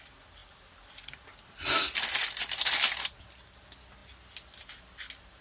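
Cellophane or plastic wrapping crinkling for about a second and a half, about two seconds in, as craft items are handled in a packed gift box, followed by a few light clicks.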